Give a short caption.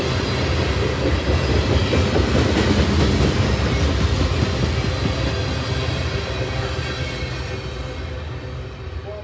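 Freight train of tank cars rolling past close by.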